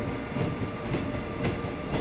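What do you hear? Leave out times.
Mugunghwa passenger coaches rolling past as the train pulls away and gathers speed, their wheels banging in a quickening rhythm of knocks. The pounding comes from wheels with flat spots, bad enough that they need reprofiling at once, which the uploader puts down to the 1st and 7th cars' bogies.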